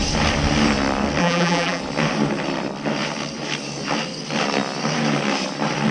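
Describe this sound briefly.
Electric RC helicopter, an Align T-Rex 550E DFC with 550 mm main blades and a three-blade tail rotor, flying aerobatics. The rotor blades make a loud whooshing chop and the drivetrain whines, the pitch shifting as the manoeuvres load the rotor.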